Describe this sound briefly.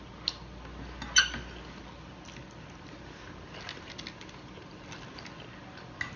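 Close-up eating sounds: spaghetti being chewed and slurped, with small clicks of a fork against the plate.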